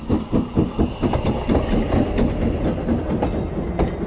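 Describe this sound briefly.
Austerity 0-6-0 saddle tank steam locomotive working a train, its exhaust chuffing in an even beat that quickens and gets louder.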